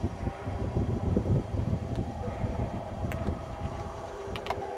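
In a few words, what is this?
vehicle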